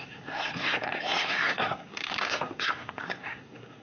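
Rustling and crunching of a hardback picture book's paper pages being handled and turned, in irregular bursts with a sharp click a little under two seconds in.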